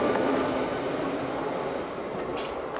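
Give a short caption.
Electric SL X60 commuter train pulling away from the platform: its traction motors give a rising whine as it accelerates.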